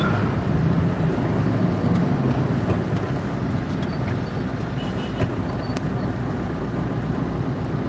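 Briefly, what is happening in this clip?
Steady rumble of road traffic and the car's own engine and tyres, heard from inside a car's cabin moving slowly in dense city traffic.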